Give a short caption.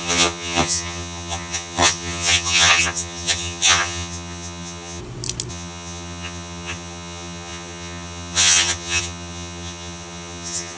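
Scattered light clicks and taps of a rubber stamp and plastic ink pad against a journal page, with metal bangle bracelets and rings jangling at the wrist. A faint steady hum runs underneath.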